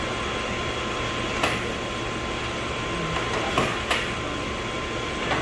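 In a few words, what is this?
machine hum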